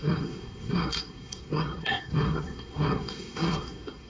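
A person chewing a mouthful of dried yellow croaker with the mouth closed: soft mouth sounds about twice a second, with two sharp clicks about one and two seconds in.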